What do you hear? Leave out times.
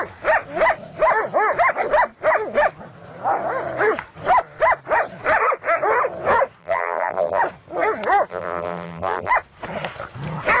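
Dogs barking and yelping.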